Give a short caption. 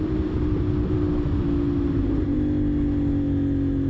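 CFMOTO 450SR's parallel-twin engine with a 270-degree crank running at speed, with wind rush.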